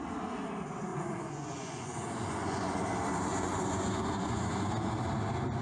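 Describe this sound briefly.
Boeing 737-800 jet airliner passing low overhead with its engines running loud.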